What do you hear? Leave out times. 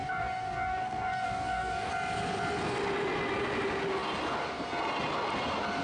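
JR Freight EF210 electric locomotive passing close by at speed with a long train of container wagons. The wheels rumble and clatter over the rail joints.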